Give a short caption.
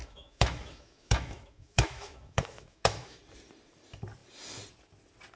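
Strudel dough being kneaded by hand on a floured worktop.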